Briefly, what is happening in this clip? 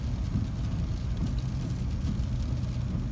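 Steady low rumble of a car's engine and road noise heard inside the cabin.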